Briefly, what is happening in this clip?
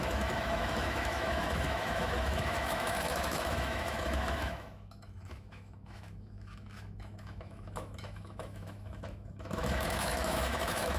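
Electric hand mixer beating cheesecake batter in a ceramic bowl.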